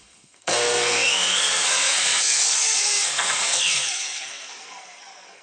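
Electric miter saw switching on, its motor spinning up with a rising whine as it cuts through a wooden board, then winding down with falling pitch and fading out after the trigger is released.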